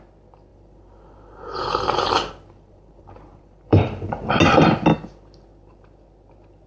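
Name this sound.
tea mug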